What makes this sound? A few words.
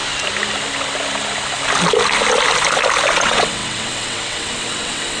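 pouring water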